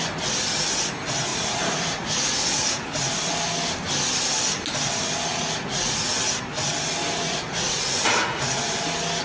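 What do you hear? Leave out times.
Flatbed inkjet printer printing on PVC and foam pieces: the print-head carriage runs steadily back and forth.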